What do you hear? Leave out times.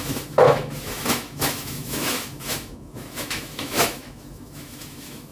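Scattered knocks and clunks of objects being handled and set down.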